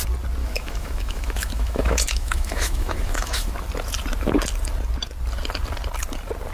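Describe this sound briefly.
Close-miked eating: repeated crisp crunching bites and chewing of a crumb-coated fried snack, over a steady low hum.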